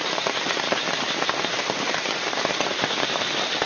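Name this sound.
rain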